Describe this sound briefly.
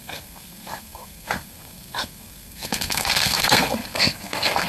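A dog paddling and splashing through lake water.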